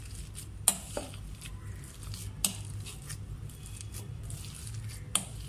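Metal potato masher pressing boiled potatoes in a bowl: soft squishing with scattered clinks of the masher against the bowl, three of them sharp and loudest, about half a second in, near the middle and near the end.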